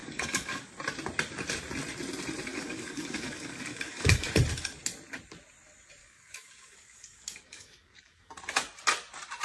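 Battery-powered toy train engines running along plastic track: a steady clattering whir full of rapid fine clicks, with two louder knocks about four and a half seconds in. It then goes quiet, and near the end a few sharp clicks of plastic engines being handled.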